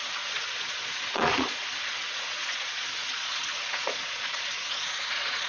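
Minced beef, garlic and tomato frying in oil in a wok: a steady sizzle throughout. A brief louder sound cuts in about a second in.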